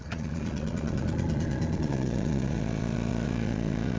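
Ford portable generator's engine catching on a recoil pull-start, cold with the choke on. It picks up speed, rising in pitch about two seconds in, then settles into a steady, even run.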